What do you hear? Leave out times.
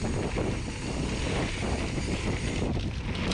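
Wind buffeting an action camera's microphone during a fast mountain bike descent, over the rumble of tyres rolling on a dirt trail.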